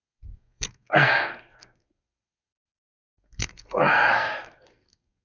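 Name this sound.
breathing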